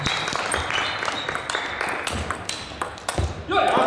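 Table tennis rally: the ball clicking sharply off bats and table in quick, irregular exchanges, in a large echoing hall. Near the end a loud voice shout cuts in as the point is won.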